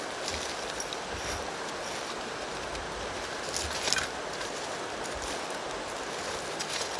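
Hands and a wooden digging stick scraping and rummaging through charcoal and ash in a pit fire, with a few light clinks of charcoal about four seconds in, over a steady outdoor hiss.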